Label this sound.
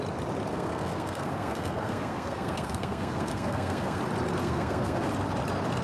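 wagon wheels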